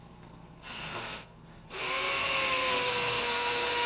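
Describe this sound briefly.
Electric drill: a few clicks and two short bursts of motor noise.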